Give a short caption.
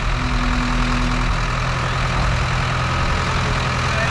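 Heavy diesel engine running steadily at low revs, an even low drone with no revving.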